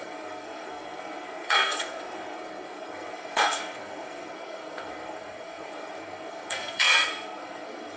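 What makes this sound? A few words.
spoon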